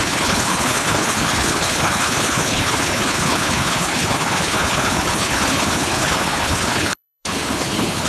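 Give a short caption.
Steady rush of water from the Datanla waterfall.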